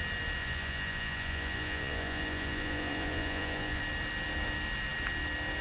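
Steady hum with two high, steady whining tones over a low rumble. A fainter, lower tone comes in for a few seconds in the middle.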